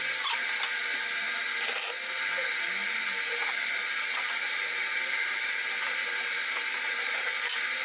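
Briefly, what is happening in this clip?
Electric arc welding on steel.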